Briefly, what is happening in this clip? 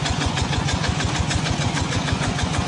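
Single-cylinder diesel engine of a Kubota ZT155 two-wheel walking tractor chugging steadily under way with a fast, even beat of firing pulses.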